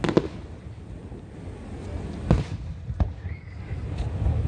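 Aerial firework shells bursting overhead: a quick double bang just after the start, a loud bang about two and a half seconds in and a smaller one shortly after, over a steady low rumble.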